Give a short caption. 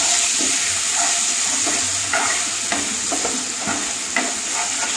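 Wet spice paste sizzling as it fries in hot oil in a non-stick kadai, stirred with a wooden spatula.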